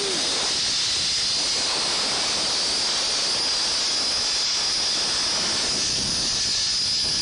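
Zipline trolley pulleys running fast along the steel cable: a loud, steady rushing hiss with a high whine, mixed with wind on the microphone.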